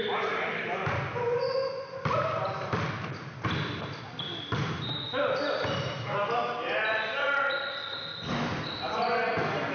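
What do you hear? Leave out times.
Basketball bouncing and players' feet striking the floor during a game in a large gym, with many sharp impacts, and players' voices calling out across the court.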